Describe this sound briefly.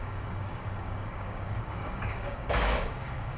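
Kitchen clatter: scattered sharp clinks and knocks of pots and utensils, some in quick pairs, over a steady low hum.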